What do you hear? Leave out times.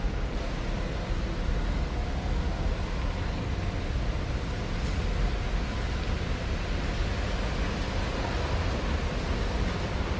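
Steady low rumble of indoor ambience inside a large store.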